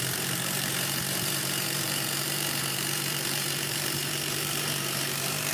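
Uaoaii cordless brushless impact wrench on its highest setting, hammering steadily as it drives a hex-head lag bolt down into a wooden board.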